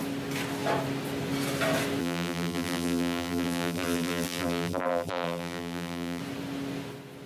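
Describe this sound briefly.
Table saw with a stacked dado blade running steadily.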